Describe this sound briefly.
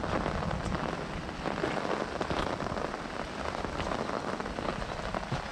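Steady rain falling on an umbrella held overhead.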